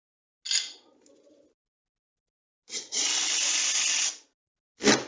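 Corded electric screwdriver whirring steadily for about a second and a half as it backs a screw out of an airsoft AK's version 3 gearbox shell. A sharp click comes about a second in, and another near the end.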